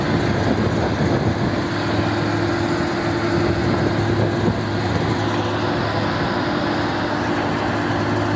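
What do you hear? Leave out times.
Several heavy diesel trucks running hard together under load, hauling a very heavy multi-axle trailer in tandem. The engines hold a steady drone that shifts pitch a few times.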